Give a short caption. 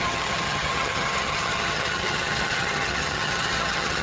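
Car engine idling steadily.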